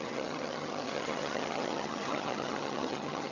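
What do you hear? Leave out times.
Bryant central air conditioner's outdoor condenser unit running: a steady rush of air from its fan with a steady hum underneath. It is louder for the first part.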